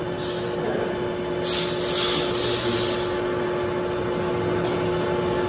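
Machine-shop equipment giving a steady hum, with several short bursts of hiss, the longest lasting over a second about one and a half seconds in.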